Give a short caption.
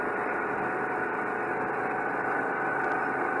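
Go-kart engine running under throttle, recorded from on board the kart, holding a nearly steady pitch as it laps the track.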